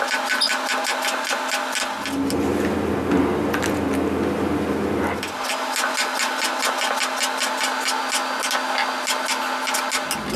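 Kitchen knife chopping long green eggplant on a bamboo cutting board: sharp knocks of the blade on the board, about four a second, in two runs with a pause of about three seconds between them.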